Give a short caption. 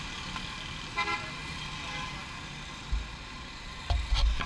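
Busy road traffic of cars and motorbikes heard from a moving motorcycle.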